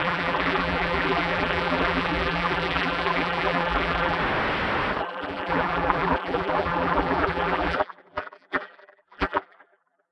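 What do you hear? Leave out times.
Wind rushing over the onboard camera microphone of a Zeta Phantom flying wing in flight.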